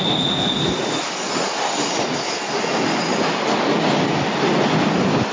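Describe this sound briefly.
Freight train of double-deck car-carrier wagons rolling past at close range: a steady rumble of wheels on rail, with high wheel squeal on the curve coming and going several times.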